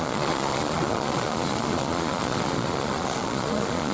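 Diesel engine of a coach bus running close by at low speed, a steady low drone.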